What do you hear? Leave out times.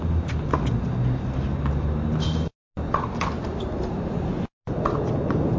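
Tennis ball being knocked and bouncing on a hard court between points.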